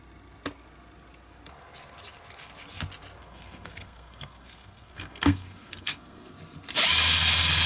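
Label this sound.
cordless drill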